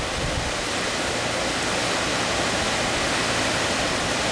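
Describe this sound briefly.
Muddy floodwater rushing and churning through a canal.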